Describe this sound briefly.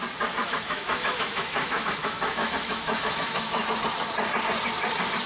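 BR Standard 9F 2-10-0 steam locomotive No. 92212, a two-cylinder engine, working a passenger train: a rapid, steady rhythm of exhaust beats that grows louder as it approaches and passes close by.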